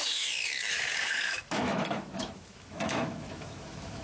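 Hyper Tough 20-volt cordless 4-inch angle grinder running free on a fully charged battery, its whine falling in pitch as it winds down after the trigger is let go, stopping about one and a half seconds in. Two short clunks follow as the tool is handled.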